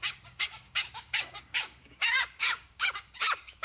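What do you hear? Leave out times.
Dhole (Asiatic wild dog) calling.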